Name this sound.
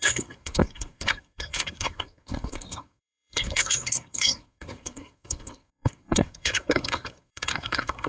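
metal parts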